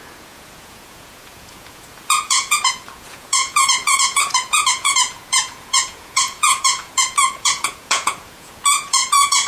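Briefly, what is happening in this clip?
Squeaker inside a plush toy dog squeaking again and again as a puppy bites and chews it.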